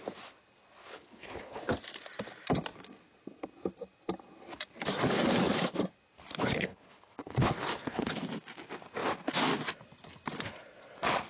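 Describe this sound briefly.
Brass pipe fittings being handled and screwed together by hand at a well tee: irregular metallic clinks, scrapes and rubbing, in uneven bursts.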